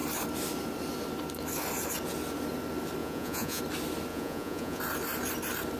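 Pencil writing on lined notebook paper: faint scratching strokes in four short spells, with a faint steady tone underneath.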